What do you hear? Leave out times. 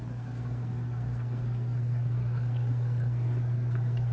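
A large aquarium's filtration running: a steady low hum with water trickling and dripping over it, with small ticks and splashes.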